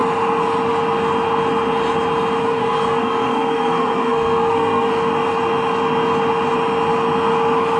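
Podiavac PDV 40 podiatry drill with built-in dust suction running steadily while its sanding cap buffs hard heel skin: an even whirr with one steady hum at a fixed pitch.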